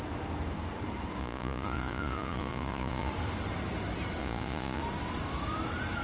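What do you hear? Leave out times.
An emergency vehicle siren wailing.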